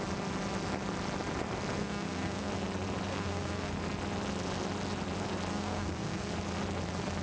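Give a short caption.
Quadcopter drone's motors and propellers running in a steady buzzing hum, the pitch shifting slightly now and then as it manoeuvres, mixed with a rush of wind noise on the microphone.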